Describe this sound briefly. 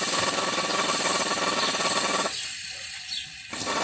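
Single-phase electric motor of a Pedrollo JSWm 15MX jet pump, reassembled and run on its own on a test lead, giving a loud steady hum with a whine.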